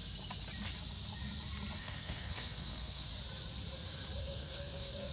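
Steady, high-pitched drone of a forest insect chorus. A faint long held note comes in about halfway through.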